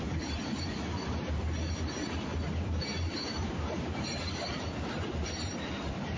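New York City subway train running on the tracks: a steady low rumble with short high wheel squeals now and then.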